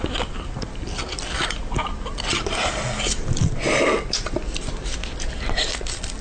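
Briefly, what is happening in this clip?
Close-miked chewing and crunching of food in the mouth, with many short irregular clicks and bites.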